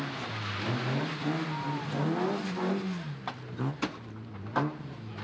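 Classic rally car engine revving up and easing off again and again as it is driven hard, its pitch rising and falling. A few sharp cracks stand out about three and a half and four and a half seconds in.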